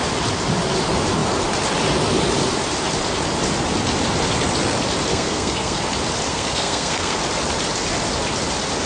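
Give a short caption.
Steady rushing water noise with slow rises and falls in level.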